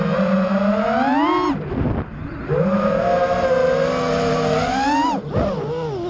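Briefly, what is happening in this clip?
5-inch FPV freestyle quadcopter's brushless motors whining, the pitch rising and falling with the throttle.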